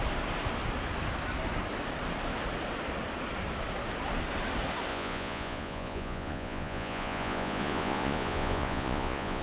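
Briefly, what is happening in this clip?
Small waves washing onto a sandy beach, with wind buffeting the microphone in a steady low rumble.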